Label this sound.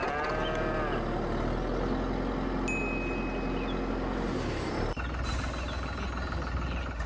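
cow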